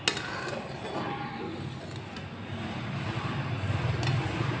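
Jaggery syrup boiling in an aluminium kadhai, cooking toward a one-thread syrup, with a low steady rumble that grows toward the end. A steel ladle gives a single sharp clink against the pan just after the start.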